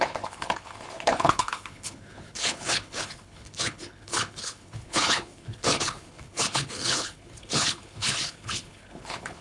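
A clear-mounted rubber stamp rubbed back and forth on a stamp scrubber pad to clean off the ink, making rhythmic scratchy strokes about two a second after some handling noise at the start.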